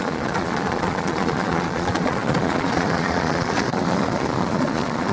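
Heavy rain falling on a velomobile's shell and windscreen, heard from inside the cabin: a steady hiss scattered with the sharp ticks of single drops striking.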